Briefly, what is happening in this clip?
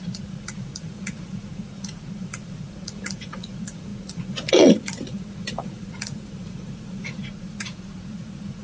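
Scattered soft clicks from a laptop being worked with mouse and keys, over a faint steady low hum.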